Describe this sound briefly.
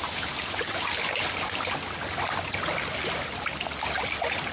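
Shallow tidal river water trickling and lapping over stones at the water's edge: a steady wash of small splashes and drips.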